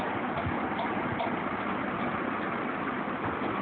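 Steady low background hiss of room noise, with a few faint soft clicks in the first second and a half.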